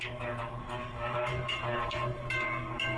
Batman Bridge, Tasmania alien powertools
Tamar River TAS, Australia